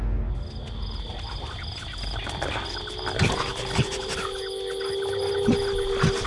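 A wolf howling: one long, steady, low howl that starts about two and a half seconds in and dips in pitch near the end. Crickets chirp steadily from about half a second in, and a few faint knocks are heard.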